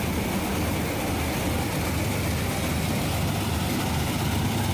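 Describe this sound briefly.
Gahir 930 combine harvester running steadily at close range while cutting and threshing ripe wheat: a continuous heavy engine drone mixed with the rush of the cutter bar, reel and threshing machinery.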